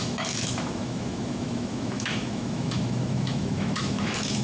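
Ratchet wrench clicking in short, irregular bursts as the oil filter adapter bolts are run down, over a steady low shop hum.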